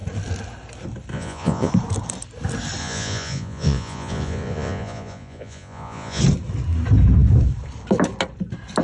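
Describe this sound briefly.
Handling noise from an inspection camera rubbing and scraping against wood and drywall surfaces.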